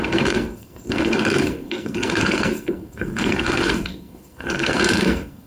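Gears of a rebuilt Ford Model T rear-axle differential with a new gear set, turned by hand in about five short strokes, each a fine rapid clicking whir with brief pauses between. The gears mesh cleanly.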